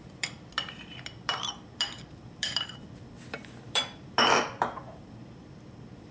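A metal spoon clinking and scraping against a ceramic bowl while stirring a dry popped-amaranth mix: a run of sharp ringing clinks about twice a second, with a louder scrape about four and a half seconds in, after which the clinking stops.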